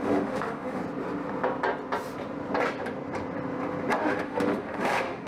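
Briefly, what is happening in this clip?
Irregular metal knocks and scrapes as a steel clamping jig is moved along and tapped onto the round-bar edge of a sheet-steel bonnet, over a steady low hum.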